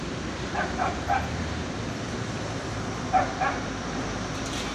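A dog barking in short yips: three quick barks about half a second in and two more past the middle, over a steady low rumble.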